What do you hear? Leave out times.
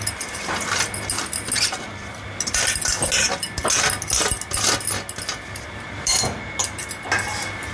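Steel utensils clinking and knocking against a pressure cooker as chopped greens are tipped in from a perforated steel plate.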